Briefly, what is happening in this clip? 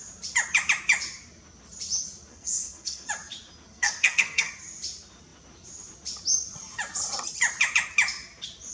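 Barred forest-falcon calling.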